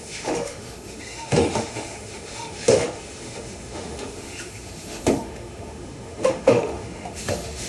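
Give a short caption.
Dish-pit pre-rinse sprayer hissing onto food containers and sheet pans.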